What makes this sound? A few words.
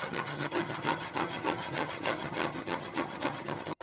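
hand saw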